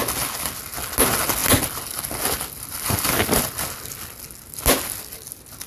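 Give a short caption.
Bubble wrap being popped with the fingers.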